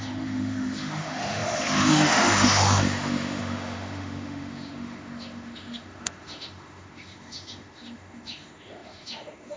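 A motor vehicle passes, its engine hum and road noise swelling to a peak about two seconds in and then fading away. Small birds chirp throughout, more often in the second half, and there is one sharp click about six seconds in.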